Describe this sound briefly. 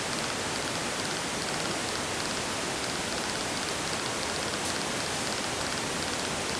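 Steady, even hiss with no distinct events: the background noise of the recording.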